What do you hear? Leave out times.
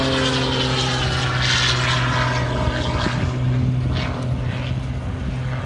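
Red aerobatic biplane's propeller engine running through manoeuvres overhead, its pitch rising and falling as it climbs and dives.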